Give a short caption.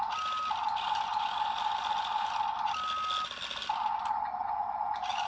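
Small electric motors and gearing of a radio-controlled toy dump truck whirring in a series of short bursts, over a steady high-pitched whine.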